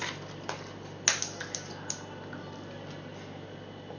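Small handling clicks and knocks as a pill and a mug are picked up: a handful of short, sharp clicks over the first two seconds, the loudest about a second and a quarter in. After that only a low steady hum remains.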